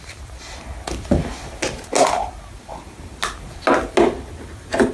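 Hollow plastic surprise-egg capsule being pried open by hand: a series of sharp plastic clicks and taps, the loudest about two seconds in.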